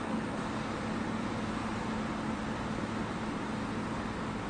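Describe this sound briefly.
NICHIJO HTR202 rotary snowplow's diesel engine and snow-blower running steadily under load as it throws snow, with a constant low hum, growing slowly fainter as the machine moves off.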